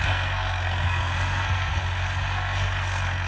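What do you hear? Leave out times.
A steady low mechanical drone under an even hiss, with a few faint knocks.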